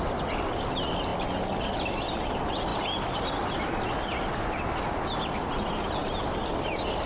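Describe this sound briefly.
Steady road and wind noise from a camera travelling along an asphalt road, with a constant patter of small clicks and rattles.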